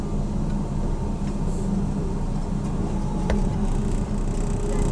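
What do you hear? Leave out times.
Cabin noise of a BKM 321 electric trolleybus driving along: a steady low rumble of the wheels and body, with a faint even hum from the drive.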